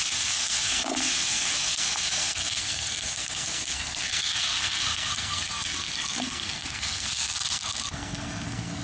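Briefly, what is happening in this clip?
Hot oil sizzling in a thin aluminium wok as minced garlic fries, with sharp clicks of a metal spoon tapping and scraping the pan.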